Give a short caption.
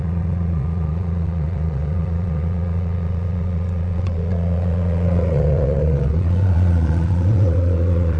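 2018 Ford Mustang GT's 5.0-litre V8 running steadily in neutral, held at a rev while the engine learns a freshly loaded E85 tune, heard inside the cabin.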